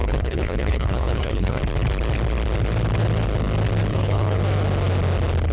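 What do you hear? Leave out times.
Quad bike (ATV) engine running steadily under way.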